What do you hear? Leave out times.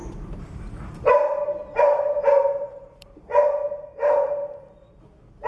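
Puppies whining and yelping, cries sliding up and down in pitch.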